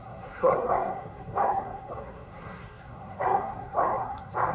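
Toy Pomeranian puppy barking in play, five short yappy barks.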